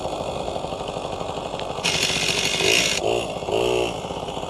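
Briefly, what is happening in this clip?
1981 Yamaha QT50 moped's 49cc two-stroke single-cylinder engine running under way, its pitch rising and falling with the throttle.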